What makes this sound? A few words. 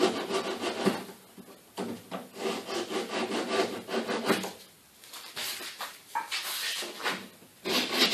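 file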